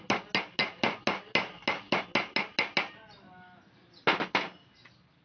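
Steel chipping hammer striking fresh weld beads on a steel plate, knocking off the slag: a fast run of sharp metal blows, about five a second, for roughly three seconds, then a few more strikes about four seconds in.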